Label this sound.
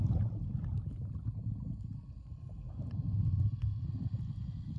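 underwater noise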